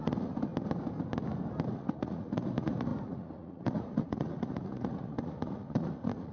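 Aerial firework shells bursting in quick succession: a dense run of sharp bangs and crackles, several a second, over a continuous low rumble.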